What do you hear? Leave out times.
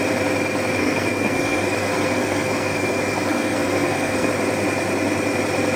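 Myford ML7 metal lathe running at about 1100 rpm while a carbide tool turns down an aluminium bar: a steady mechanical whine with a held tone.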